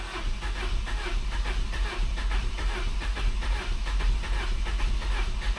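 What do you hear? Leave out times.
A 1988 Saab 900 Turbo's four-cylinder turbo engine being started on a weak starter with a jump-start boost. After a brief lull.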